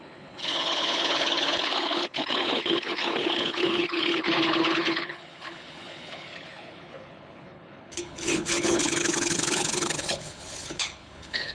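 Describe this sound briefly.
Wood being rubbed and abraded in two loud bursts.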